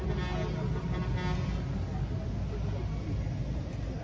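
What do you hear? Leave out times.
Steady low rumble of a road vehicle on the move.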